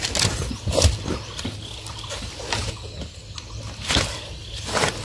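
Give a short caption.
Rustling, creaking and irregular sharp snaps of a vine binding being wrapped and yanked tight around a bundle of freshly cut wooden fence stakes, with the poles knocking and scraping.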